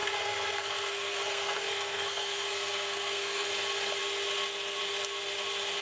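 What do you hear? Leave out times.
Warco WM180 mini lathe running while a 2 mm parting blade cuts smoothly into a square steel block held in a four-jaw chuck. It gives a steady machine hum with one constant tone under a continuous hissing cutting noise.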